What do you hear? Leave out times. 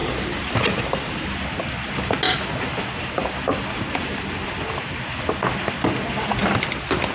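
Irregular plastic clicks, taps and small knocks as fingers and a screwdriver work the push-on switch loose from a Philips blender's plastic base housing.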